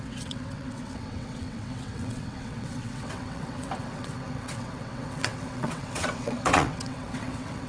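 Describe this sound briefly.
A filleting knife clicking and scraping against fish bones and a plastic cutting board as a large fish is cut, in scattered sharp ticks over a steady low hum.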